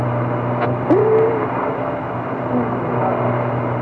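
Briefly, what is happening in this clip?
Steady low hum and hiss from an old radio transcription recording, with a few faint wavering tones drifting through.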